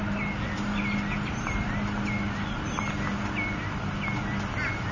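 A bird calling over and over in short chirps, about three a second, with a steady high-pitched hiss or drone behind it.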